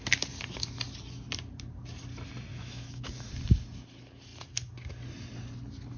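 Baseball trading cards being handled: faint rustling and a few light clicks as the cards are moved and shuffled in the hands, with a soft thump a little before four seconds in.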